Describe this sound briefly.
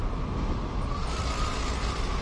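Yamaha FZ6 motorcycle's inline-four engine running as it rides through traffic, under a loud, steady rush of wind over the microphone.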